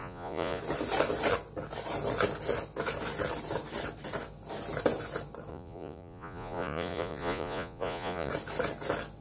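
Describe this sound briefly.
Wire whisk stirring a dry flour mixture in a stainless steel bowl: uneven spells of scraping and swishing, the wires brushing against the metal.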